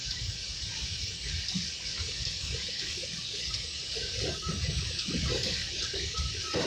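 Running noise heard inside an R32 subway car: a steady rushing hiss over an uneven low rumble, which grows louder near the end.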